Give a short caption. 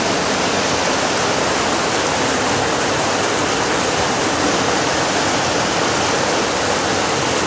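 Roaring River's whitewater cascading over boulders at the Alluvial Fan waterfall: a loud, steady rush of falling and tumbling water.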